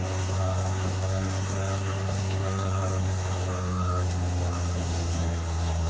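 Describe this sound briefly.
Caterpillar D7R Series 2 bulldozer's diesel engine running hard with a steady low drone as it pushes dirt piles.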